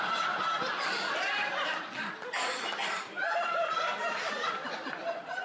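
A roomful of people laughing and chuckling together, with a few voices mixed in, after a joke. One sharp click about two seconds in.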